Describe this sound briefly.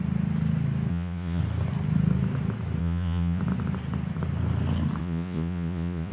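Mother cat purring steadily and close, a continuous low pulsing rumble as she lies curled around her nursing newborn kitten.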